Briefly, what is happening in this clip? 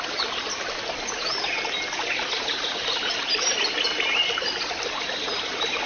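A steady trickling stream of flowing water.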